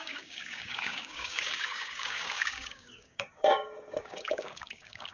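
Water poured from an aluminium pot into a plastic basin of raw chicken pieces, a steady splashing pour for about three seconds that stops abruptly; hands then slosh and rub the chicken pieces in the water. A short, sharp sound with a brief pitched tone comes about three and a half seconds in.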